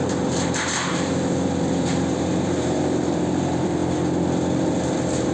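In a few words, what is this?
shredder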